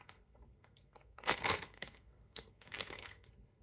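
Clear plastic packaging bag crinkling as it is handled, in two louder spells: about one and a half seconds in and again around three seconds.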